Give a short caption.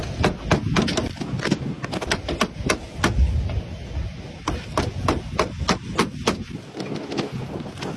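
Hammer driving nails into roof slates.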